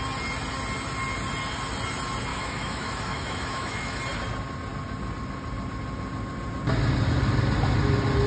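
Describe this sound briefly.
Stenner ST130 band resaw running and ripping timber into tapered firring strips with a jig: a steady machine noise with a faint high whine.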